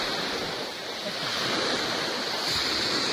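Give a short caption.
Sea waves washing and surging.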